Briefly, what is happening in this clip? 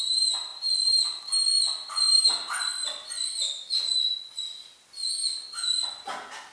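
German shepherd whining in a high, almost unbroken tone.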